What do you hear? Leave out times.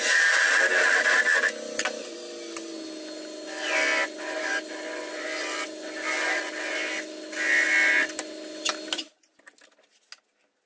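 Wood lathe running with a steady motor hum while a hand-held turning tool scrapes and cuts a small spinning wooden workpiece.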